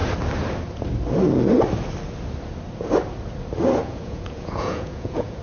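Paintbrush dragged across a stretched canvas: a handful of short, scratchy strokes, the loudest about one and a half seconds in.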